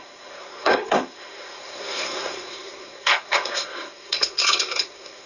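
Steel bolts clinking against the faceplate and chuck body as they are handled and threaded in: a few sharp metallic clicks near the start and about half a second in, then a quick cluster of clinks with short bright rings in the second half.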